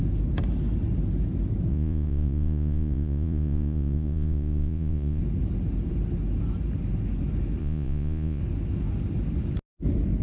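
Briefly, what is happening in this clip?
Airliner cabin noise: a steady low rumble of engines and airflow heard from inside the cabin.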